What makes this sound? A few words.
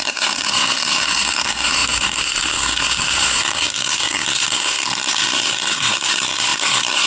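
welding arc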